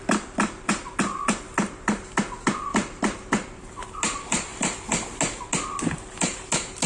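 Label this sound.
tapping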